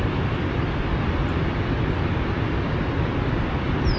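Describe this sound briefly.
Steady wind blowing through pine trees and over the microphone.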